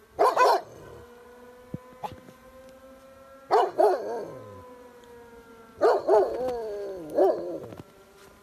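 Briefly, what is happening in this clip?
Village fire siren sounding one long steady wail that slowly rises and falls in pitch, while a dog howls along with it in several drawn-out howls.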